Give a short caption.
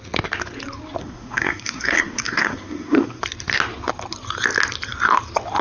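Close-miked biting and chewing of a hard, chalky piece, with sharp crunches coming irregularly throughout.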